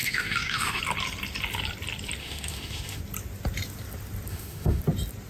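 Liquid poured from a textured glass carafe into a square textured glass cup, trickling for about three seconds, its pitch falling as the stream settles. About four and a half seconds in, two sharp knocks as the glass carafe is set down on the wooden tray.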